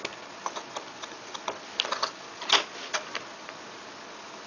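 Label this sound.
teaspoon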